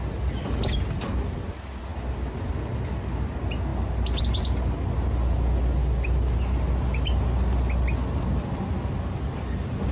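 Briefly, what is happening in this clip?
Caged European goldfinches giving scattered short, high chirping calls and twitters.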